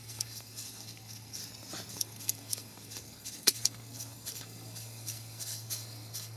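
Fish grilling on the wire grate of a portable gas grill: scattered small crackles and pops over a faint hiss, with a steady low hum underneath.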